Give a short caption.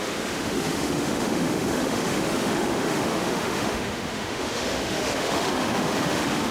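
Sea surf breaking close by over wooden groyne posts and washing up the shore: a loud, steady rush that swells and eases with each wave.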